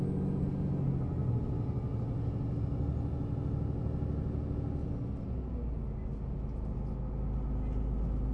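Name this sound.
bus engine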